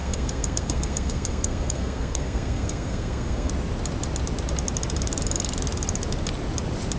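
Fishing reel clicking as line is worked on a hooked fish: a few ticks a second, quickening into a rapid run of clicks a little past the middle. A steady low rumble sits underneath.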